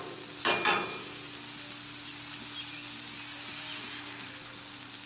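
Smash burgers and hot dogs sizzling steadily on a hot Blackstone flat-top griddle, with a few sharp taps in the first second.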